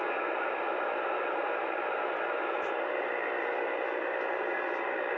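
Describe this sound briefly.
Uniden Bearcat CB radio on AM channel 28 (27.285 MHz) giving out a steady rush of static hiss through its speaker, with faint steady tones in the noise and no clear station coming through.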